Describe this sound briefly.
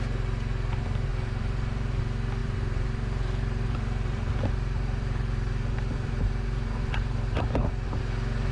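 An engine on an outrigger fishing boat runs at a steady drone, with scattered knocks and clatter of gear handled on the boats.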